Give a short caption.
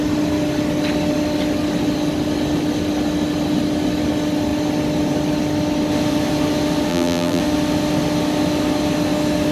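Francis Shaw K1 intermix mixer running empty in its automatic mixing cycle, a steady machine hum with a constant tone.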